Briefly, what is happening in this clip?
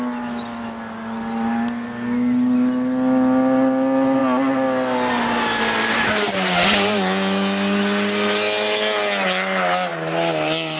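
Opel Astra GSi rally car engine revving hard, its pitch climbing in each gear and dropping at every gear change, over several runs past the camera.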